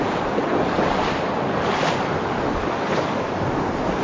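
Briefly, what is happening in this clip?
Steady rush of a small mountain stream running over a rocky riffle into a pool, with some wind noise on the microphone.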